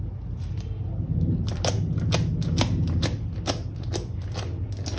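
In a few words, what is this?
slime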